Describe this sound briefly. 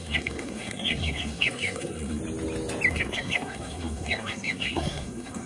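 Domestic hens clucking and calling in short, quick notes as they feed.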